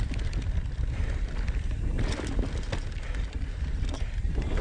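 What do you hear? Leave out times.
Riding a mountain bike fast down a dirt trail: wind buffeting the action camera mic as a heavy rumble, with the knobby tyres crunching over dirt and roots and the bike clattering over bumps.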